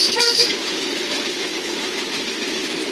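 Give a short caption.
Passenger train running along the track, heard from inside the driver's cab: a steady rumble with occasional knocks from the rails.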